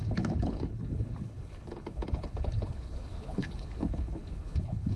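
Strong wind buffeting the microphone with a heavy low rumble, over water lapping against a small wooden boat, with a few short knocks scattered through.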